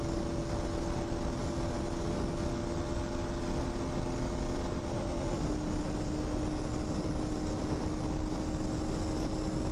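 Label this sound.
motorcycle engine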